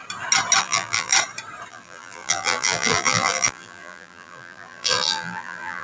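Wire whisk beating yogurt in a glass bowl, its wires clicking against the glass in two quick runs of ticks, several a second, then a short clatter a little after four and a half seconds in.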